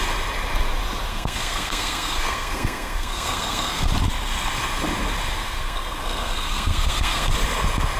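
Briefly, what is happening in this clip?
Small waves washing up on a sandy beach, with wind rumbling on the microphone.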